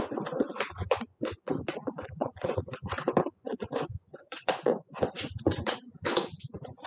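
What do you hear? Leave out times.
Cardboard laptop box being worked open by hand: irregular scraping, rubbing and rustling of the cardboard flaps, in quick uneven bursts.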